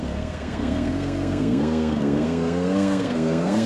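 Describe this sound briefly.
Beta RR 300 single-cylinder two-stroke enduro engine revved again and again, each rev rising and falling back.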